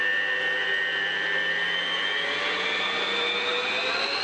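Electric stand mixer motor running with its flat beater turning through cake batter, a steady whine that rises in pitch from about halfway through as the speed is turned up from low.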